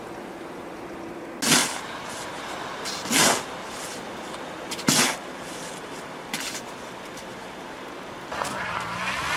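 Steady wind, then three sharp scrapes about two seconds apart: a shovel digging packed snow from around a stuck car's front wheel. Near the end a car's engine revs and its tyres spin in deep snow with a wavering whine that rises.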